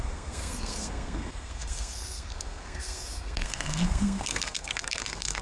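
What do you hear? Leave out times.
Aerosol spray-paint cans hissing in bursts of varying length, stopping and starting many times as letters are sprayed.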